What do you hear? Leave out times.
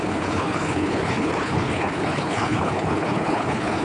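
MTR M-train subway car running through a tunnel, heard from inside the car: a steady, loud rumble of wheels on rail and running gear.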